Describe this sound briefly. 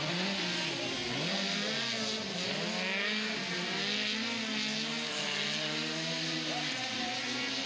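Autocross race cars running hard on a dirt track, the engine note climbing and dropping over and over as they rev through gears and corners.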